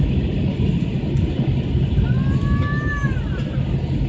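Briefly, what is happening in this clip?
Steady low rumble inside the cabin of a Boeing 737-800 moving slowly on the ground after landing.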